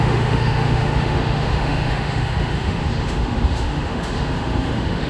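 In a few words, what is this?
vehicle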